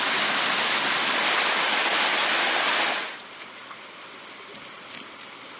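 Steady rain falling on leafy plants, an even hiss that fades out about two and a half seconds in. Then faint, soft pats and scrapes of wet mud being smoothed by hand onto an earthen pit wall.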